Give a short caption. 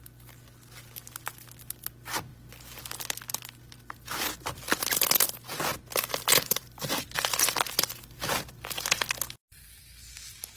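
Cloud slime with crunchy black bits crackling as it is pressed and stretched.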